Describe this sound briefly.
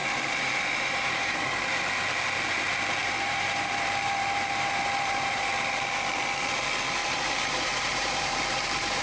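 Beaver variable-speed vertical mill running with a steady whine from its spindle drive.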